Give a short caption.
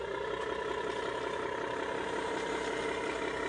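Diesel truck engine sound from radio-controlled scale trucks, running steadily.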